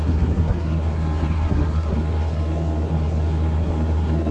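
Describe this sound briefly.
UH-60 Black Hawk military helicopter hovering low: steady, loud rotor and turbine noise with a strong low rumble.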